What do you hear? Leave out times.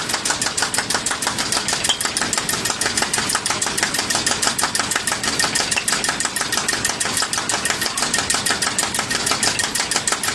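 Rotary cap compression molding machine running at a steady speed, giving a fast, even mechanical clatter as its ring of molds turns and presses plastic bottle caps.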